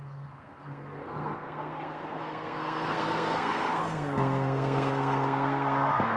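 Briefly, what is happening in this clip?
MINI Cooper F56's 1.5-litre turbocharged three-cylinder engine through a straight-piped custom catback with a Vibrant muffler, growing louder as the car drives up and passes.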